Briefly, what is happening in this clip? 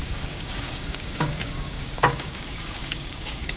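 Food frying with a steady sizzle in a large cooking pot being stirred. Under it runs a low, steady rumble, and a few scattered knocks cut through.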